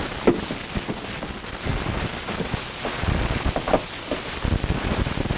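Steady hiss and crackle of an old optical film soundtrack, with irregular low thumps and a few sharp clicks.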